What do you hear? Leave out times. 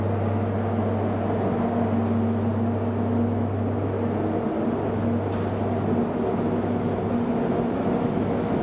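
SNCF BB 15000-class electric locomotive No. 15020 pulling a passenger train out of the station, its coaches rolling past: a loud, steady electric hum with a few held low tones.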